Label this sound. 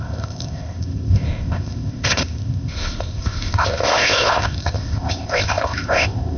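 water splashing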